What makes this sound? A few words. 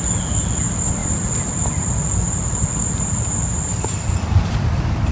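insect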